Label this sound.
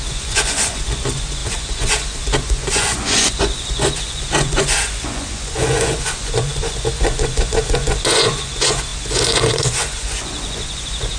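dip pen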